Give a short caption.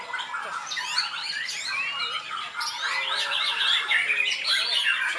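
Many caged white-rumped shamas (murai batu) singing at once, competing in a songbird contest: a dense, unbroken tangle of overlapping whistles, rising sweeps and rapid trills.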